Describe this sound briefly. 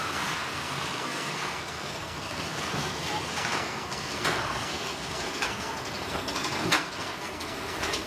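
Big Thunder Mountain Railroad mine-train roller coaster running along its track: a steady rattle and rumble of the cars with several sharp clacks.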